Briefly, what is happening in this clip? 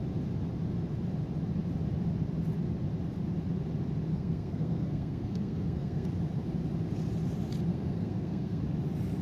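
Boeing 787-8 cabin noise: a steady low rumble of engine and airflow noise heard from a passenger seat.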